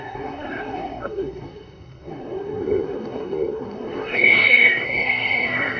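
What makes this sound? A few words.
kitten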